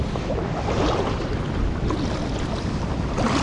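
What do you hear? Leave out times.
Wind buffeting the microphone over running creek water.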